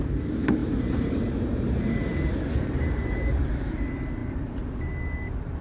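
Two sharp clicks from a Nissan Qashqai's keyless-entry door handle and latch as the door is opened. From about two seconds in, the car's warning chime beeps repeatedly with a short high beep, over a low steady rumble.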